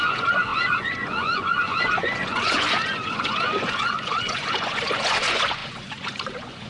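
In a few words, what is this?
bird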